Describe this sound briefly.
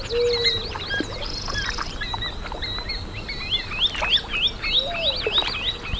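A chorus of birds calling and singing: many short high chirps and trills.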